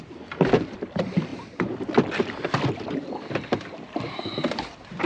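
Irregular knocks and thumps of a freshly caught speckled trout being handled and put away aboard a small fishing boat, a few knocks a second with a light hiss between them.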